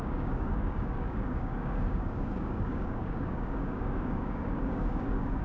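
Steady road and engine noise inside the cab of a 2020 Chevrolet Silverado pickup with the 3.0-litre Duramax inline-six turbodiesel, cruising, a low, even rumble with no changes.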